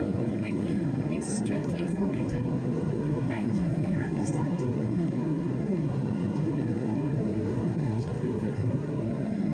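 Steady cabin noise inside an Airbus A220-300 in flight: the constant drone of its Pratt & Whitney PW1500G geared turbofan engines and airflow, heard from a window seat over the wing.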